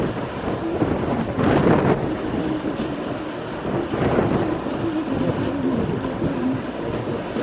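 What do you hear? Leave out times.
Strong wind buffeting the microphone over choppy water, with waves slapping and washing against a concrete embankment.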